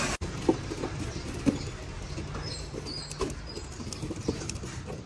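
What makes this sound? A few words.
charcoal poker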